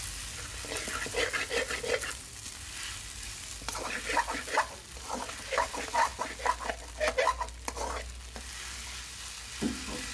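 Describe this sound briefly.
Spatula scraping and tossing wide rice noodles with egg around a hot wok, over a steady sizzle of frying. The scrapes and clatters come in irregular clusters.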